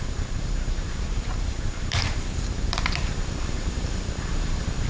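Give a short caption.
Hard plastic trading-card holders clicking and tapping as they are handled and swapped.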